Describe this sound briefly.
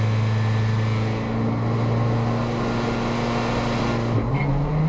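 A VW Polo 86C hillclimb race car's four-cylinder engine, heard from inside the stripped cabin. It is held at steady revs.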